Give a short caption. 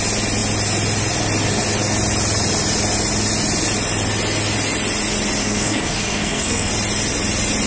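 An HAL Dhruv military helicopter running on the ground with its rotors turning: a loud, steady turbine and rotor noise with a constant low hum.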